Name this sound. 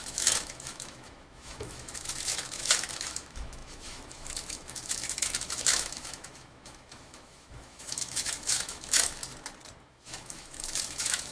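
card pack wrapper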